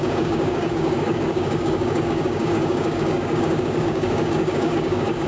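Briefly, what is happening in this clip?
TEM18DM diesel shunting locomotive standing with its diesel engine idling: a steady, unchanging drone with a strong low hum.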